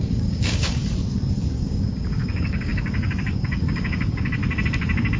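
A frog calling: a fast, evenly pulsed trill that starts about two seconds in, breaks off briefly twice, and stops near the end.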